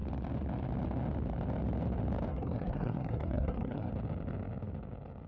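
Spacecraft rocket engine firing: a loud, steady rushing noise with a deep low end, which begins to fade near the end.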